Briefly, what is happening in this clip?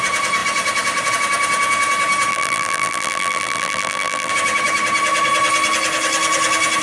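Workshop machinery running steadily: a constant high-pitched motor whine over a mechanical din, with a lower hum that drops out briefly a couple of times.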